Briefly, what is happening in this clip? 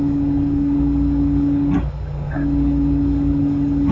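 Tugboat's diesel engines droning steadily.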